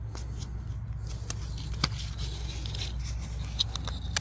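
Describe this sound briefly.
Hands working black plastic drip-line tubing and a fitting: rustling and scraping, with sharp clicks scattered throughout.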